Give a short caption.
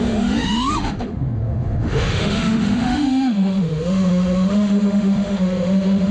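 Brushless motors of a 5-inch FPV quadcopter whining, the pitch shifting up and down with throttle.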